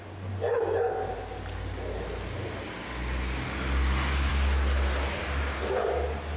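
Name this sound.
dog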